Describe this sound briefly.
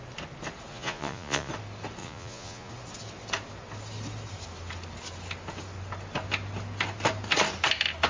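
Scattered metallic clanks, knocks and scrapes as the Yamaha YFZ450's engine is worked free and lifted out of the quad's steel frame.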